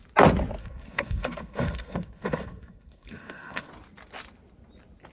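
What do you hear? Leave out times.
Plastic door trim panel being pried off a Toyota HiAce's steel front door.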